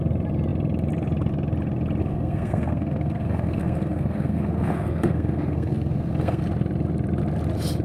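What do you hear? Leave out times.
Steady low drone of a small boat's engine running, with a few faint splashes.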